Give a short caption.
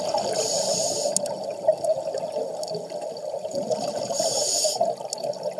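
Scuba diver breathing through a regulator underwater.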